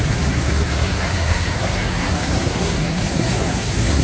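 Heavy rain falling steadily, with road traffic passing underneath as a low engine hum.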